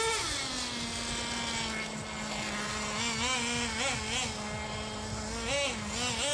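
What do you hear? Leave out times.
Nitro RC truck's small two-stroke glow engine revving.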